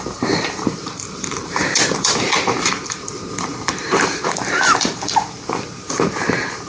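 Beagle puppies suckling at their mother's teats: faint wet smacking and clicking from their mouths, with a brief small squeak about four seconds in.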